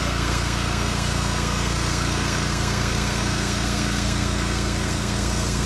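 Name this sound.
pressure washer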